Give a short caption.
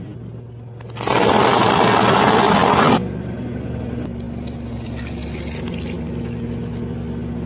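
A car tyre crushing things on concrete.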